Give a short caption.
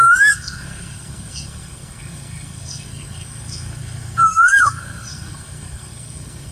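Male Asian koel calling.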